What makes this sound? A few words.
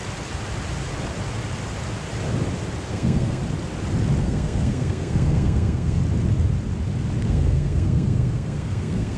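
thunderstorm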